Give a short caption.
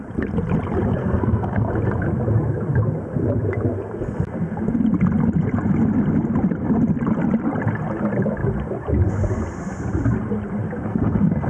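Scuba diving heard underwater: exhaled air from a diver's regulator bubbling steadily, with a few short hisses, likely inhalations through the regulator.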